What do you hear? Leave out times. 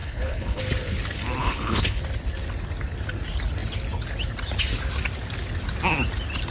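Troop of gray langurs feeding in grass and undergrowth: faint rustling and handling sounds with a few short squeaks now and then.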